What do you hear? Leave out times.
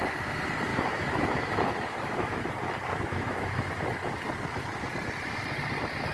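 Yamaha Xeon 125 carburettor scooter's single-cylinder four-stroke engine running steadily while riding along at an even speed.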